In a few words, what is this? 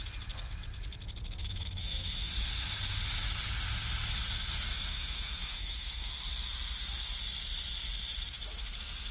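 snake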